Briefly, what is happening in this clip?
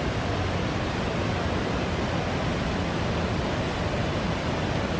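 Steady rushing of a waterfall pouring into a rock gorge.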